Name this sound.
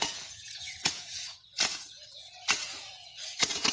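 chopping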